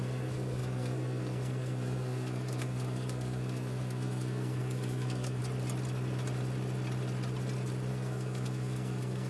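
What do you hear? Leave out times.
Engine of an ASV compact track loader running steadily at working speed while driving a hydraulic power rake through loose soil, a constant low hum with a rough haze on top.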